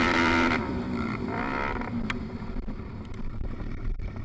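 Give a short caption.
Pitbike's small single-cylinder four-stroke engine racing hard close to the microphone, its revs climbing and falling again and again through gear changes, with brief lulls off the throttle.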